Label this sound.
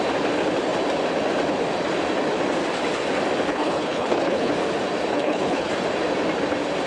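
freight train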